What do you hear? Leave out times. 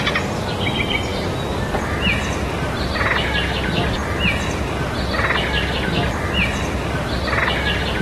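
Songbirds singing faintly: repeated rapid trills and short rising chirps.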